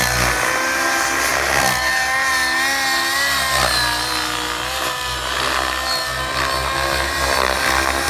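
SAB Goblin 700 nitro RC helicopter's glow engine and rotor running steadily under a governor, its pitch wavering slightly up and down as it flies.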